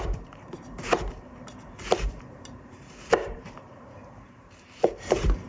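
A wide Chinese cleaver cutting fresh shiitake mushrooms on a wooden cutting board. The blade knocks on the board about six times, roughly once a second.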